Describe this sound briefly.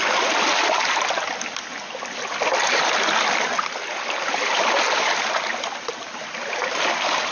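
Small waves washing onto an estuary shore.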